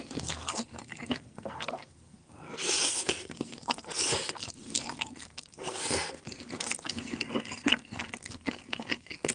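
Close-miked wet chewing and mouth clicks of someone eating spicy rabokki: ramen noodles, rice cakes and sausage in sauce. Several loud slurps of noodles come in the middle.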